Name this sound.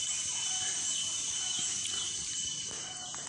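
insects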